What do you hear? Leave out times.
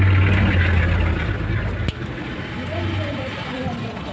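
Motor vehicles running past with indistinct voices in the background, and a few sharp snips of flower stems being cut.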